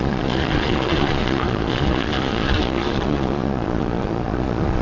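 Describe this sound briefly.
Steady rumble of a moving mountain bike ride: wind on the microphone and tyre and road noise, with a few brief hissing patches.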